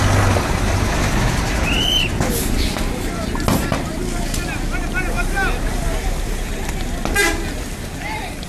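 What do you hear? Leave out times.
Fireworks stock in a burning shop going off: sharp bangs at irregular intervals.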